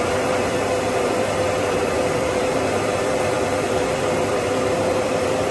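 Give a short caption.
Vacuum cleaner running steadily: an even rush of air with a steady mid-pitched whine.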